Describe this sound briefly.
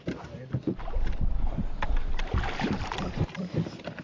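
Knocks, clatter and rustling as a landing net and its pole are handled on a boat and a lake trout is netted from the water.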